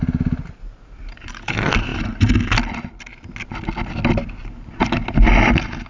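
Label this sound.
dirt bike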